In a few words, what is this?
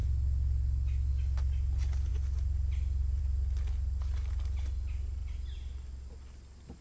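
rumble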